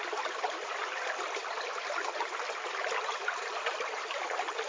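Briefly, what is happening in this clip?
Small stream of water flowing steadily, a continuous fine splashing and trickling without rises or falls.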